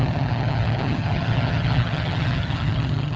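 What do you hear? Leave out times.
Jodel light aircraft's propeller engine running on the ground, heavily mixed with wind rush on the microphone.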